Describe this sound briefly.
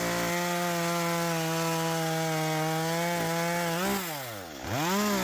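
STIHL chainsaw cutting into a cedar stump.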